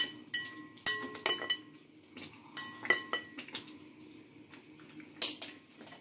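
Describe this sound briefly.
Sharp clinks and knocks of a utensil against a glass mixing bowl and a frying pan as raw chicken pieces are moved into the pan.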